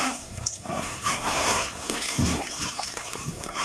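Water sloshing and splashing in a plastic tub as hands move whole plucked duck carcasses through it, washing them before roasting.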